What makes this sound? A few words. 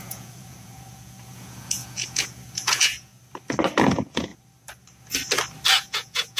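hand tools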